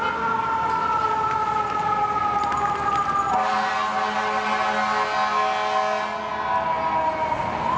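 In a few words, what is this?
fire truck siren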